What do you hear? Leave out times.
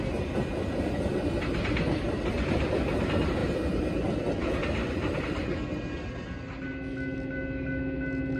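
Metra bi-level commuter train passing close by, its wheels and cars rumbling and clattering on the rails.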